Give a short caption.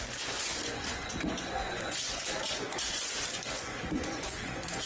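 Panini NBA Hoops trading-card pack wrappers crinkling and tearing in the hands, with cards rustling as they are pulled out and flipped through; an irregular crackly rustle.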